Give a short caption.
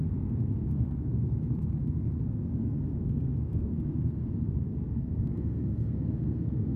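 Steady low rumble of a Boeing 737 airliner's jet engines and airflow heard inside the cabin in flight, seated over the wing.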